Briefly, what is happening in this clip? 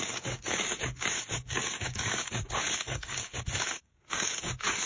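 Slime being squeezed and pressed by hand, crackling and crunching.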